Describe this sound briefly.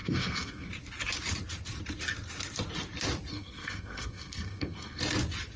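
Snap-off utility knife blade scraping and cutting into plastic packing strap, heard as scattered small scrapes and clicks.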